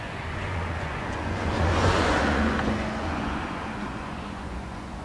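A road vehicle passing by: its engine and tyre noise swell to a peak about two seconds in, then fade away. A short sharp click comes near the end.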